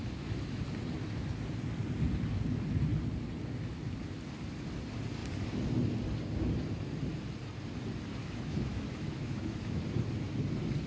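Rainstorm: rain falling steadily under a low, rolling rumble of thunder that swells and fades several times.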